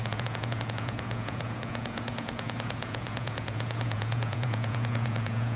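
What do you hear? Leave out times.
Gigahertz Solutions HF35C RF analyser's speaker crackling with rapid, dense clicks. This Geiger-counter-style audio signal rises with the strength of pulsed microwave radiation, here from an Elster A3 Alpha smart meter's mesh-network transmissions.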